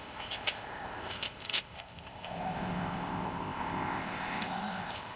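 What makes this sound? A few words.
car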